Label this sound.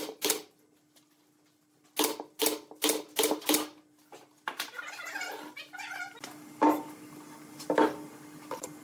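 nail gun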